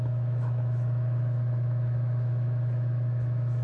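Steady low hum of a room heater running, with a faint higher tone over it.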